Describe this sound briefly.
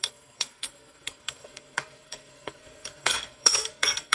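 Steel parts clinking and clattering as a threaded-rod bearing installer, with its washers and nut, is handled and re-set on a Harley-Davidson wheel hub resting in a metal bowl.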